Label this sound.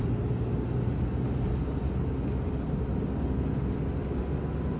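car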